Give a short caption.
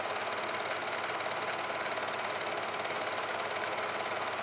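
Super 8 film projector running, a steady mechanical whirr with a rapid, even clatter that does not change.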